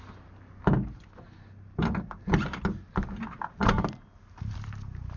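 Tesla Model 3 front trunk (frunk) lid being shut: one thunk as it comes down about half a second in, then several more as it is pressed down by hand to latch.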